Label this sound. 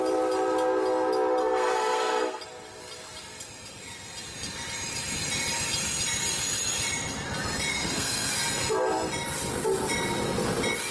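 locomotive horn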